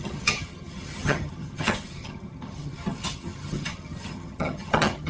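Plastic parts of a Grundig cordless vacuum's turbo brush head clicking and knocking against a wooden workbench as they are handled. There are about half a dozen sharp knocks, spaced irregularly, over a faint low hum.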